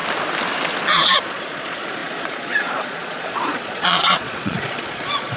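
A white domestic goose honks loudly twice, about three seconds apart, with softer calls in between. The uploader takes the calling for a goose that has lost its companion.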